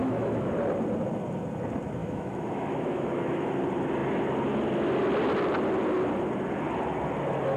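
Steady noise of highway traffic passing at speed, tyres and engines, a little louder about halfway through.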